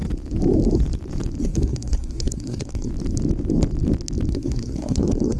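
Wind buffeting a moving camera's microphone in a low, rough rumble, over the steady scrape and crackle of gear sliding fast on packed snow.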